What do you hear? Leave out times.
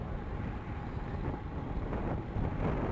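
Wind rushing and buffeting over the microphone of a camera mounted on a moving road bike, a loud, uneven low rumble.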